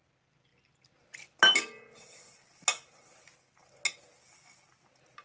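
A hand mixing crumbly flour dough in a stainless steel bowl, the metal bowl clinking with a short ring about a second in, then knocking lightly twice more.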